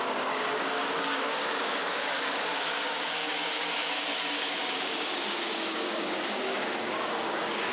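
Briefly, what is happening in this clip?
A field of NASCAR race cars running together at speed, many V8 engines with their notes bending up and down.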